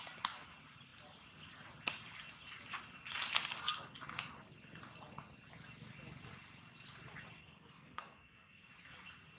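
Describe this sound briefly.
Scattered crackles and clicks of dry leaves and ground litter being handled and rustled as macaques move and forage, with a few short rising chirps.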